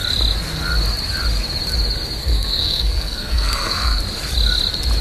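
Insects, likely crickets, trilling steadily at a high pitch, with louder pulses about every two seconds. A low, uneven rumble runs under the trill.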